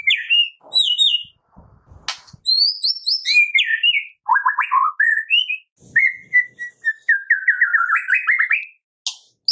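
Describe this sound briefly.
White-rumped shama singing: a varied string of clear whistled phrases, sliding notes and rapid trills, broken now and then by short runs of sharp clicks.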